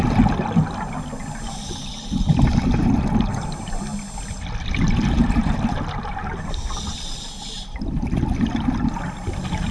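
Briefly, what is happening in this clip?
Scuba diver breathing through a regulator underwater: a hiss on each inhale.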